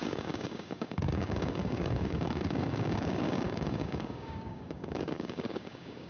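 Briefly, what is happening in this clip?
Fireworks in their closing barrage.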